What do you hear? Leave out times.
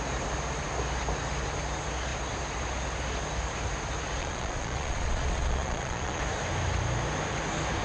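KiHa 40 diesel railcar approaching in the distance, its engine and wheel rumble growing steadily louder, over a constant high chirring of insects.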